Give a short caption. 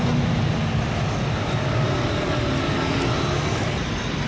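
Road traffic: a motor vehicle's engine running close by over steady traffic noise.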